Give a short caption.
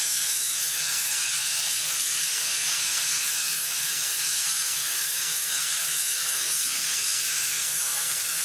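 Compressed-air blow gun hissing steadily as it blows across wet poured epoxy to move the colours.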